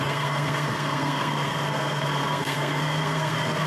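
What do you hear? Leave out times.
Electric countertop blender: a click.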